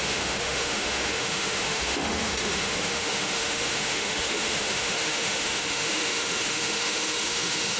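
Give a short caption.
Automatic bottle filling and capping line running.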